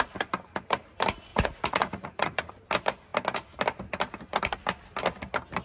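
Wooden rolling pins knocking and clattering on a wooden table as balls of dough are rolled out into thin rounds: a rapid, uneven run of sharp knocks, several a second, from more than one pin at once.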